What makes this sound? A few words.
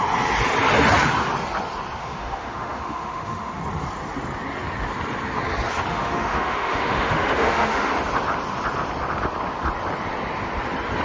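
traffic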